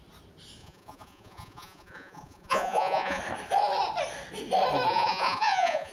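A toddler laughing loudly in repeated high-pitched peals, starting about two and a half seconds in after a quiet stretch.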